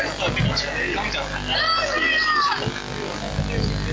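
Indistinct voices of spectators, with a high, drawn-out call or shout a little after the middle.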